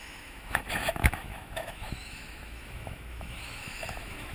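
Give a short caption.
1/10-scale 4WD Surge RC truck's electric motor whining, rising and falling in pitch as the truck speeds away over concrete.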